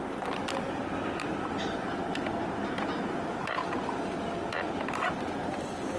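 Steady background hiss with scattered sharp clicks and knocks, the loudest about three and a half and four and a half seconds in, and a short scrape near the end.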